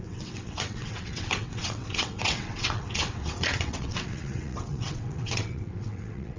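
Tarot cards being shuffled and handled, a quick run of sharp snaps and slaps that starts about half a second in and stops near the end.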